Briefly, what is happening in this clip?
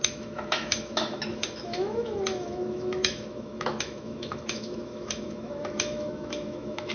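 Kitchen scissors snipping through soft rice cakes and vegetables, mixed with a fork clinking on ceramic bowls.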